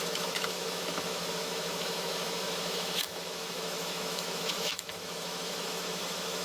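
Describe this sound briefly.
Chef's knife pressed down through a raw carrot and knocking onto a plastic cutting board.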